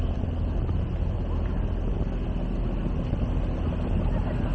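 A small passenger boat's engine running steadily at low revs as it comes alongside the pier, with wind on the microphone.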